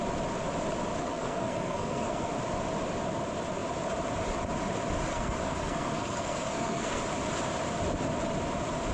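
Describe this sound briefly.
Whitewater rapids rushing close around a kayak: a loud, steady, unbroken noise of churning river water.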